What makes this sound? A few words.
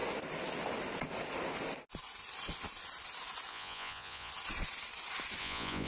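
water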